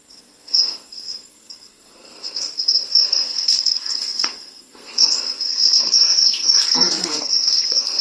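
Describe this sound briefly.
An adult dog and young puppies at rough play: high-pitched squeaking and yipping in bursts.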